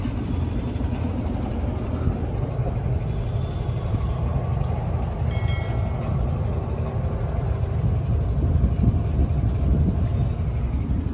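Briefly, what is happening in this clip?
A steady low engine rumble, like a diesel idling nearby.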